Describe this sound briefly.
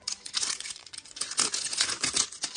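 Plastic packaging on a toy surprise capsule ball crinkling and tearing as it is handled and peeled open by hand, in quick, irregular crackles.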